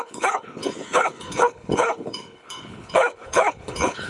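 Bhote dog, the Himalayan mastiff-type guard dog of Nepal, barking repeatedly, about eight barks in quick succession.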